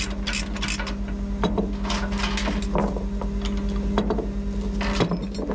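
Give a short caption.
Ratchet chain binder being cranked loose on a tie-down chain.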